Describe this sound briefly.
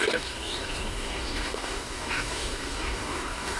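Steel scraping along a ferro rod over tinder: a run of light scrapes.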